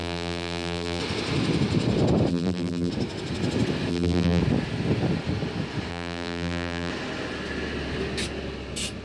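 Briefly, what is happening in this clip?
Tatra T 2-148 S3 dump truck's air-cooled V8 diesel running, revving unevenly as the truck manoeuvres.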